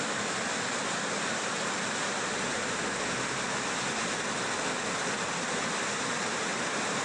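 Water pouring over a low curved river dam: a steady, even rush of falling water.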